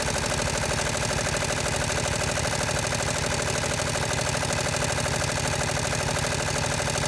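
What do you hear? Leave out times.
Multi-needle embroidery machine running steadily, its needle stitching a monogram into quilted fabric in a fast, even rhythm.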